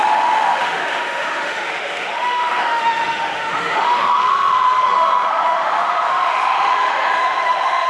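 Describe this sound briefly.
Audience applauding and cheering, with long shrill cheers held over the clapping.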